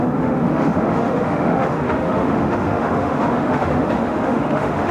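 Narrow-gauge mine tramway train, a small locomotive hauling open passenger cars, running steadily along the track. A continuous rumble with scattered clicks of the wheels over the rails.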